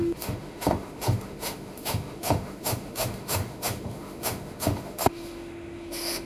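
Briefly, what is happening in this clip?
Kitchen knife slicing shallots on a wooden cutting board.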